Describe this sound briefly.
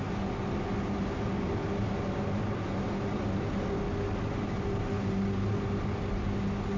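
Mercury 850, an 85 hp four-cylinder two-stroke outboard motor, running steadily at cruising speed, pushing the boat along.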